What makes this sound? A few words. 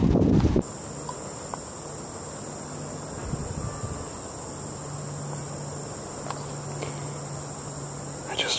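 wind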